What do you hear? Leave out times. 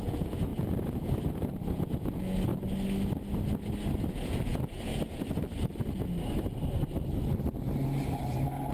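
Mitsubishi Lancer Evolution IX's turbocharged four-cylinder engine heard from inside the cabin under hard acceleration on track. It revs up through the gears.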